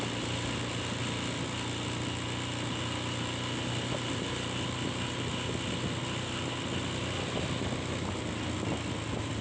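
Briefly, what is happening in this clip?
Motorcycle engine running steadily while riding at an even pace, a continuous drone mixed with the rush of air and road noise.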